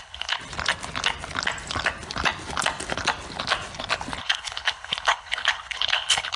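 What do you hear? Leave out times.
A dog eating from a plastic lid.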